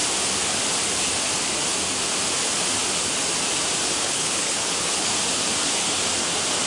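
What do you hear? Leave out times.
Waterfall and rocky river rapids below it, water rushing loudly and steadily.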